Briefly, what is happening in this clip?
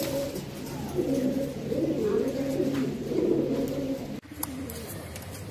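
Mukhi fancy pigeons cooing, with several coos overlapping at once.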